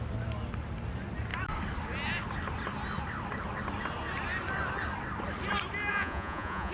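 Shouting voices of football players on an open pitch, with several short high calls that rise and fall, over a steady low rumble. A sharp knock sounds about five and a half seconds in.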